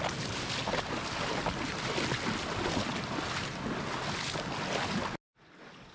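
Stream water rushing and splashing close by, with many sharp splashes; it cuts off abruptly about five seconds in, leaving a much quieter background.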